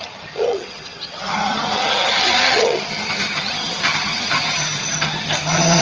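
Rally car engine accelerating hard over a rush of tyre and wind noise. It grows louder about one and a half seconds in, and its pitch climbs and falls with the revs, rising most steeply near the end.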